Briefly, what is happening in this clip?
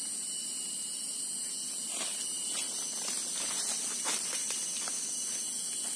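A shrill, high-pitched insect drone, typical of cicadas in tropical forest.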